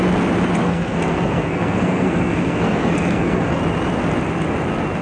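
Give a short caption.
Snowmobile engine and track running steadily at cruising speed, a constant engine drone over a dense rush of noise.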